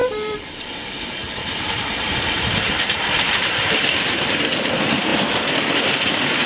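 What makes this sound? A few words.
miniature train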